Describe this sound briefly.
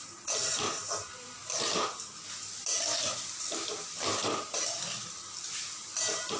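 A spatula scraping and knocking against a heavy-bottomed metal kadhai while stirring grated coconut and sugar, dry-roasting it in irregular strokes. The pan rings briefly now and then.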